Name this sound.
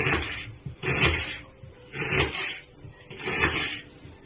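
knife cutting onion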